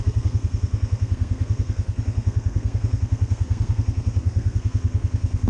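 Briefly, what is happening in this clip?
Polaris Sportsman 570 ATV's single-cylinder four-stroke engine idling steadily with a fast, even pulse.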